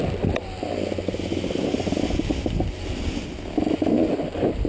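Skis sliding and scraping over snow on a run downhill, a steady gritty rasp, with a single sharp knock about half a second in.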